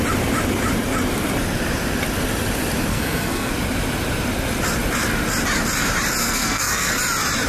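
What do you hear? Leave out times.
American crows cawing over the steady wash of small waves on the shore.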